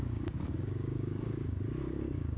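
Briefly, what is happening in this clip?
Single-cylinder four-stroke engine of a GPX FSE250E dual-sport motorcycle being ridden, its pitch rising and falling over and over as the throttle opens and closes, with occasional rattles and knocks from the bike.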